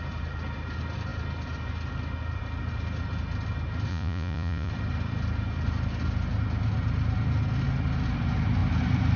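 Union Pacific diesel freight locomotives approaching at the head of a double-stack train, a low engine rumble growing steadily louder.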